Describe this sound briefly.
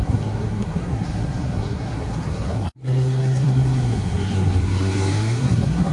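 Engine and road noise of a Hyundai H1 campervan on the move, heard from inside the cabin.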